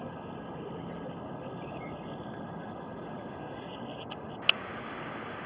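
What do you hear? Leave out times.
Steady outdoor background noise with a low rumble, like distant traffic, and a few sharp clicks.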